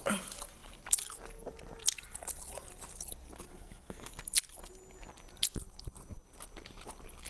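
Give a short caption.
Close-miked chewing and biting of large pan-fried dumplings, with frequent sharp mouth clicks and smacks throughout.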